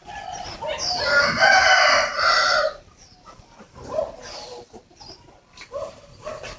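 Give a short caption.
A rooster crows.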